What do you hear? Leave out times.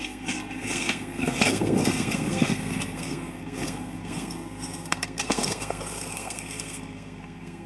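Diesel engine of a John Deere 35G compact excavator running steadily.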